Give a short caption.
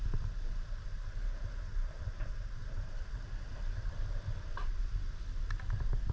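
Wind buffeting the microphone: an uneven low rumble that rises and falls.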